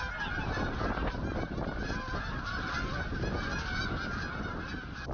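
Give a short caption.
A large flock of Canada geese honking over steady wind rumble on the microphone.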